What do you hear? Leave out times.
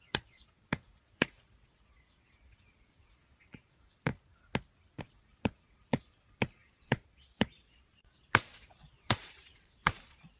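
A machete striking a thin wooden stake to drive it into the ground.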